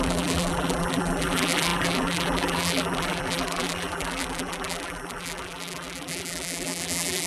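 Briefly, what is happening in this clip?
Ocean surf: waves breaking and washing up the beach, a steady rushing that swells and fades in three long surges.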